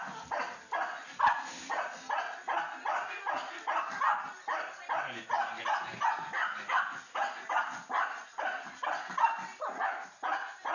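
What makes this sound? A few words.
dog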